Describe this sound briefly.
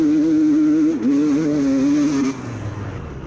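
Enduro dirt bike engine held on the throttle, its pitch wavering a little.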